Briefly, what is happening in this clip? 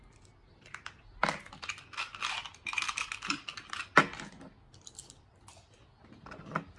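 Plastic bottles and small blister packets being handled.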